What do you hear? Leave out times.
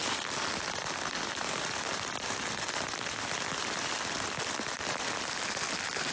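Steady rain from a rainstorm pattering on a tent's fabric, with many sharp single drop hits standing out irregularly.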